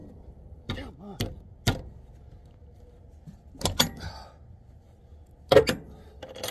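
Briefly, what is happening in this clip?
Irregular sharp clicks and knocks, several in quick pairs, as a handheld phone is swung about and a jacket sleeve brushes across its microphone.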